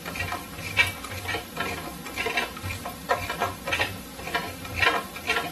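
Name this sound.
screwdriver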